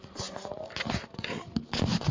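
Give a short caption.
Irregular rustling and crinkling with many scattered sharp clicks.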